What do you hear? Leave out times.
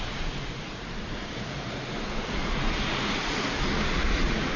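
Lockheed C-130J Super Hercules's four Rolls-Royce AE 2100 turboprop engines running as it taxis, with six-bladed propellers turning: a steady propeller drone with several low tones under a rushing noise that swells and fades.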